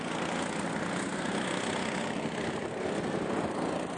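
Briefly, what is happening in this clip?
Small go-kart engines running as karts lap the track.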